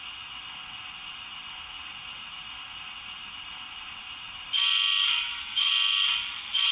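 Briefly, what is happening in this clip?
Sound decoder of a DCC sound-fitted Class 66 model diesel locomotive playing a steady idling diesel hum through its small onboard speaker.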